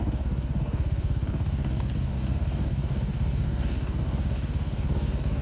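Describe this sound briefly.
Dirt bike engine running while being ridden.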